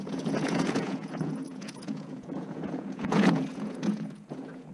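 Mountain bikes rolling past on a dry, sandy dirt trail: tyres crunching over grit and leaves, with the bikes rattling and clinking. There are two passes, the louder one about three and a half seconds in, with a kelpie running close by.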